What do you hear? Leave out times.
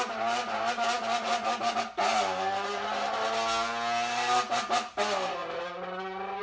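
A man vocally imitating a revving car engine, cupping a drinks can to his lips: a buzzing engine note with a rapid stutter, its pitch sweeping up and down.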